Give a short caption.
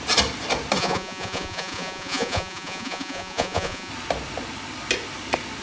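A metal spoon scraping and knocking against the inside of a copper pot as cooked tahchin rice and chicken are scooped out.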